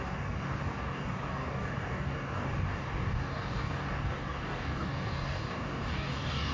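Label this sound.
RC car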